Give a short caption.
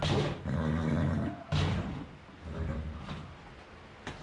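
Metal clanks and bangs from galvanized trash cans used as feed bins as a lid is pulled off and set down and a plastic bucket is set against them.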